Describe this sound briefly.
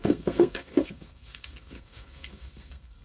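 Grit being shaken through a flexible plastic mesh sieve into a plastic bucket.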